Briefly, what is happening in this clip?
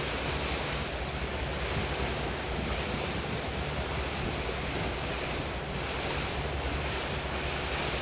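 Paddle boat under way: a steady low engine hum beneath water rushing past the hull and wind on the microphone.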